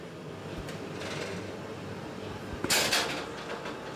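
Wire whisk stirring a liquid fruit mix in a plastic jug over a steady background hum, with one brief, louder clatter about three seconds in.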